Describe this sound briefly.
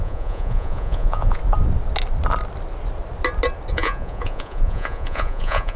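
Clinks, clicks and knocks of a Jetboil-style backpacking stove cook set being unpacked and fitted together: the cook cup, lid, burner and fuel canister handled and set down on rock. The knocks are irregular and scattered, over a low rumble.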